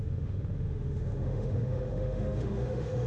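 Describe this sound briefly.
An ATV engine running steadily as the quad wades slowly through creek water, its hum even throughout, with water churning around the machine.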